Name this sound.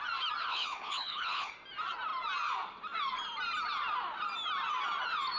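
birds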